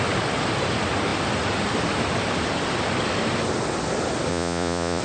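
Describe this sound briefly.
Waterfall: a steady, loud rush of falling water.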